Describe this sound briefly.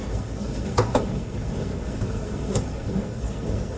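Kitchen handling noises.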